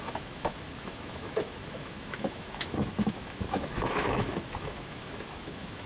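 Stiff birch bark clicking and crackling as a red-handled awl is pressed through the sheet and the bark is shifted on a wooden plank. The clicks are scattered at first, grow more frequent, and peak in a louder burst of crackling about three and a half seconds in.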